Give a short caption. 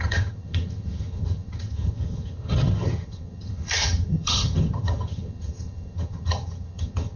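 Hands handling a plastic face-cream jar and its packaging: a run of small clicks and rustles.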